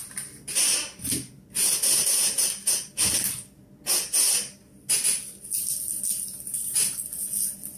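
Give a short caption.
Cut vegetable pieces rustling and tapping on parchment paper in a baking tray as they are spread out by hand.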